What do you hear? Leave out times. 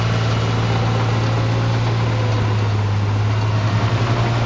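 Caterpillar D3C LGP crawler dozer's diesel engine running steadily as the machine drives away.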